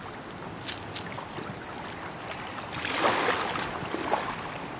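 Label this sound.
waves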